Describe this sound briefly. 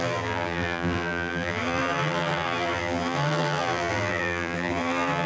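Two-stroke petrol hedge trimmer being worked along a hedge.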